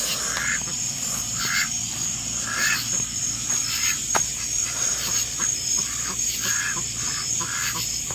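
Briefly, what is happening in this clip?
Crickets chirping in a steady, continuous high trill.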